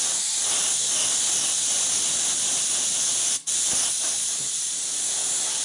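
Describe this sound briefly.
Compressed-air paint spray gun hissing steadily as red paint is sprayed onto a pipe wrench.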